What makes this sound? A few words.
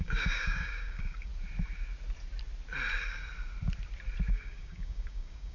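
swimmer breathing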